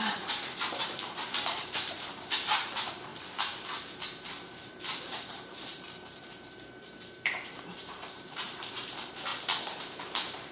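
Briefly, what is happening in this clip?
Dogs' claws clicking and tapping irregularly on a hardwood floor as an Amstaff and a small chihuahua move about.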